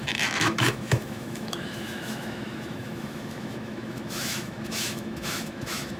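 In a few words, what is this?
wiping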